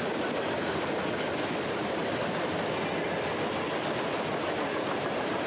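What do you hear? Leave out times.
Loaded coal hopper cars of a freight train rolling past close by: a loud, steady rumble of steel wheels on rail.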